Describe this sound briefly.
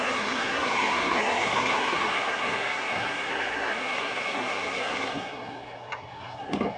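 Handheld hair dryer blowing steadily on a boy's hair.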